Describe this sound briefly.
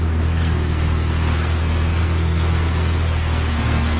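Jet ski engine running steadily at a slow cruise, its low hum shifting slightly in pitch now and then with the throttle, over the hiss of water along the hull.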